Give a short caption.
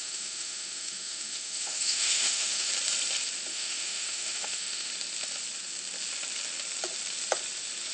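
Shrimp, fish and onion slices sizzling on a hot grill pan.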